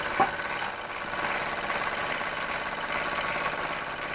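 Bowman M101 model steam engine running steadily with the burner taken out, driven by the steam left in its boiler. A single sharp click sounds about half a second in.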